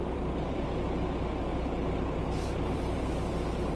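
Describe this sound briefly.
Scania coal-hauling truck's diesel engine running steadily as the rig with two side-dump trailers rolls slowly.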